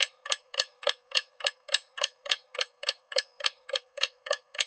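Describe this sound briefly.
A clock ticking.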